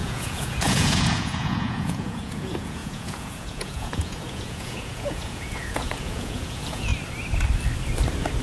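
A single gunshot about half a second in, sharp and loud and dying away within half a second, fired from horseback close over the horse's head.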